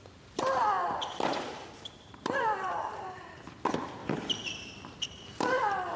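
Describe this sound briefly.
Tennis rally on a hard court: a serve and about five more sharp racket-on-ball hits, several of them with a player's grunt.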